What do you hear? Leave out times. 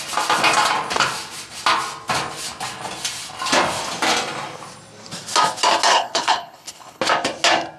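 Stiff brush scrubbing the inside of a clothes dryer's thin sheet-metal back panel in irregular scratchy strokes, with the panel rattling and clanking as it is handled.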